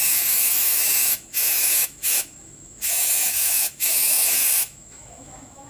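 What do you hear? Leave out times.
Aerosol spray-paint can hissing in repeated bursts as the nozzle is pressed and released.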